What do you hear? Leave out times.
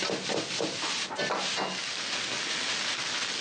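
Egg fried rice sizzling in a hot wok.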